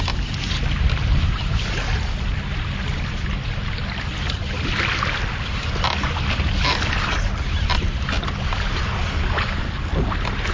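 Wind buffeting the microphone with a steady low rumble, over choppy water lapping and splashing against a kayak's hull, with a few short splashes standing out.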